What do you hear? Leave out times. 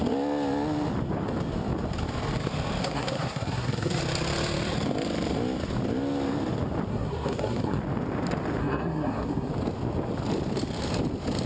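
Dirt bike engine revving up and down repeatedly as it is ridden over a rough trail, with wind buffeting the helmet-mounted microphone.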